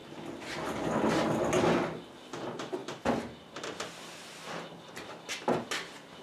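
An oak drop-leaf table being shifted on a workbench: a scraping slide that builds to one sharp wooden knock, then a few lighter knocks as the leaf and clamp are handled.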